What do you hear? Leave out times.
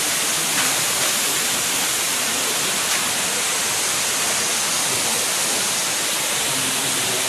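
Waterfall rushing: a steady hiss of falling water, with a few faint ticks scattered through it.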